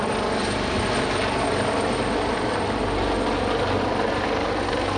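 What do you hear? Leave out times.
Water-dropping firefighting helicopter flying low overhead, its rotor and turbine engines running steadily and loud.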